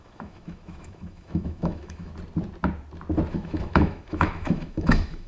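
Round rudder housing cover knocking and scraping against the kayak hull as it is lined up and worked into its recess: a run of irregular knocks and clicks, the loudest about four and five seconds in.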